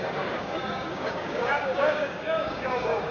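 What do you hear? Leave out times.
Indistinct shouting and voices from coaches and onlookers at a wrestling bout.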